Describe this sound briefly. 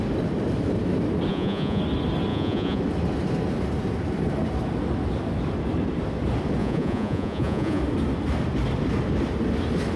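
Autorack freight cars of a passing CSX train rolling by: a steady rumble of steel wheels on rail.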